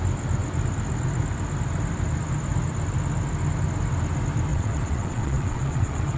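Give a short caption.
Outdoor night ambience.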